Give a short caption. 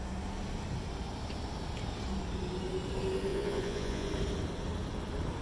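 Street traffic: a steady noise of passing vehicles with a low rumble.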